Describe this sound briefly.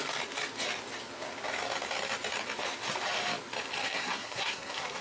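Scissors cutting through a sheet of paper in a run of short snips, with the paper rustling as it is turned in the hand.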